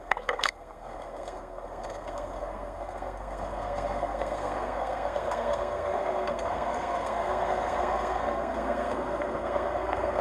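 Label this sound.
truck engine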